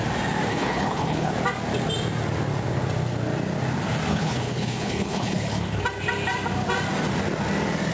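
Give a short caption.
Roadside traffic: motorcycle and car engines running and passing, with a few short horn toots.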